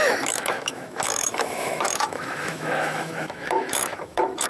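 Socket ratchet wrench clicking in several short bursts with pauses, as the nuts on the U-bolt clamps holding the antenna boom to the mast are tightened.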